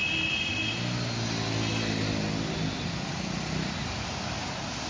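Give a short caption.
Traffic driving through a flooded street in heavy rain: a steady hiss of rain and water sprayed up by tyres.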